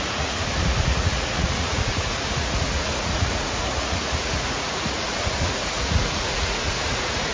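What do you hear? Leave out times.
Steady rush of a four-tier, 40-metre waterfall and the rocky stream below it: an even, unbroken hiss of falling water.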